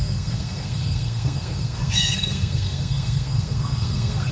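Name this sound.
animal call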